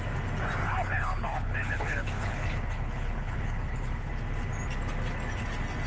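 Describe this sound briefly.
Heavy diesel dump truck engine idling steadily, heard from inside the cab.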